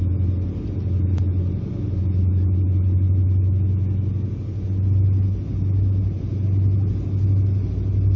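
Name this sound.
boat engine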